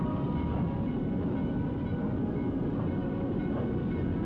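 Passenger train rolling along the track, a steady rumbling and rattling of the cars on the rails.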